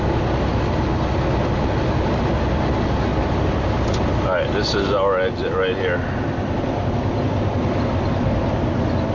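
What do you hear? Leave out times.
Steady drone of a semi-truck's diesel engine and road noise inside the cab while cruising on the highway.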